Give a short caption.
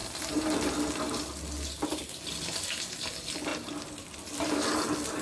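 Egg omelette sizzling and crackling in hot oil in a non-stick frying pan, with a wooden spatula pushing and scraping it around the pan.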